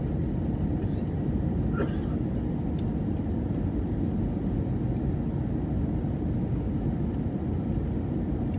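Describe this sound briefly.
Steady cabin noise of a passenger airliner in flight: an even low rumble of engines and rushing air, heard inside the cabin.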